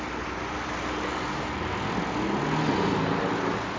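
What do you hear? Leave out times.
City street traffic: a steady hum of cars driving past.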